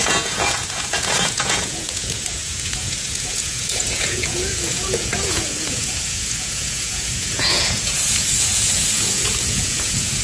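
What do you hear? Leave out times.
Fish pieces deep-frying in hot mustard oil in a steel wok: a loud, steady sizzle and crackle.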